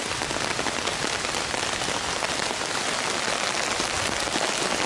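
Heavy rain falling on a poncho strung overhead as a shelter, heard from underneath: a dense, steady patter of drops on the fabric.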